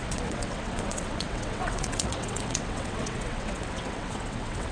Street Scene - After The Rain - Pedestrian & Raindrops
Recorded with a - Zoom 4n pro - (during and) after the rain in the middle of the city.
ambience, field-recording, noise, city, sound, ambient, traffic, street, people, soundscape